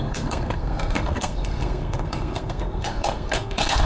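Scattered light clicks and taps as the plastic bottom cover of an Intel NUC mini PC is worked loose and lifted off the case, with a quick run of louder clicks near the end.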